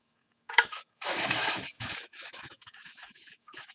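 A sharp click, then about a second of scraping and rustling followed by several smaller scrapes and knocks: the noise of handling the circuit board and vise while the board is turned to a new angle for soldering.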